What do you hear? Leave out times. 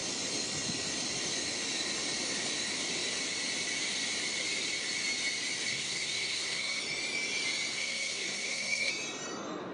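N700S Shinkansen train moving slowly along the platform with a steady rumble of wheels on rail.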